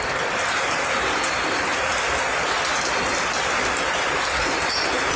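Light rain falling steadily: an even hiss of drizzle with many small drop ticks.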